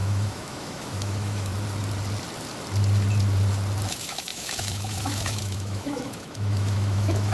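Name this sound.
frying food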